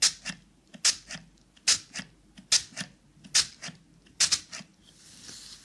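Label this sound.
clay mixing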